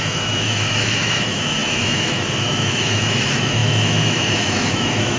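Electric hair clipper buzzing steadily as it is run over short stubble on a shaved scalp.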